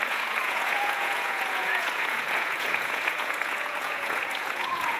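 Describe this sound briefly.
Audience applauding steadily in a hall, with a few voices calling out over the clapping.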